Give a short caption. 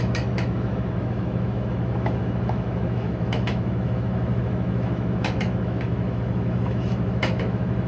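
Steady hum of a rolled-ice-cream cold-plate machine.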